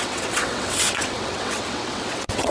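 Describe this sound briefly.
Cardboard gas mask and helmet being handled: irregular light taps, clicks and rustling of cardboard, with a few sharper knocks.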